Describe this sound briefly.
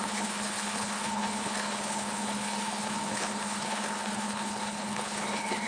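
Several handheld sparklers burning: a steady fizzing hiss with small scattered crackles, over a steady low hum.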